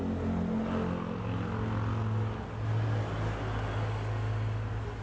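A motor vehicle engine running steadily with a low hum, which grows stronger about a second in.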